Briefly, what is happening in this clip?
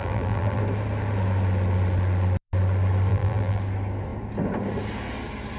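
NOBAS UB 1233 crawler excavator's diesel engine running under load while digging, its steady low drone dipping and rising repeatedly as the hydraulics work.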